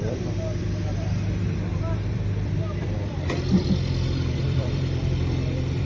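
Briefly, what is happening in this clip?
Diesel engine of a railway breakdown crane running steadily as it holds a wagon bogie on its hook.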